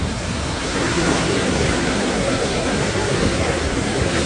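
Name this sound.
ocean waves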